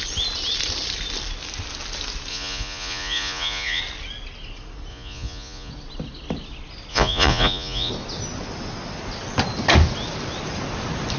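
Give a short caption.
Garden ambience: small birds chirping over a low buzzing insect.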